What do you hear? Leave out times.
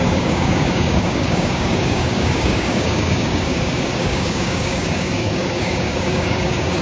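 John Deere combine harvesting corn beside a tractor and grain cart, with the engines and machinery running steadily at close range.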